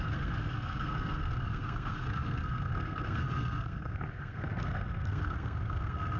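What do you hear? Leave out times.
Freefall wind rushing over a helmet-mounted camera: a loud, steady, deep rumble with a thin steady whistle riding above it.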